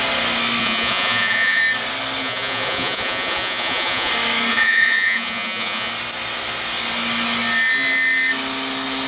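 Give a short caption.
CNC mill-turn machine cutting a metal part with several tools in the cut at once: a steady machining whine with spindle tones.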